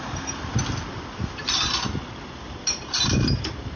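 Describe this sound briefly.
Gusts of wind buffeting the microphone in low thumps, with brief rustles and clicks from handling the phone. A departing jet airliner is faint in the background.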